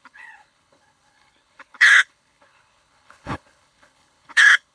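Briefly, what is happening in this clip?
Red junglefowl hen cackling.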